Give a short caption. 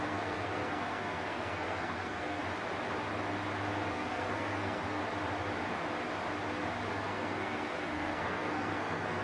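Mitsubishi GRANDEE rope-traction passenger elevator running: a steady mechanical hum with low steady tones as the car travels.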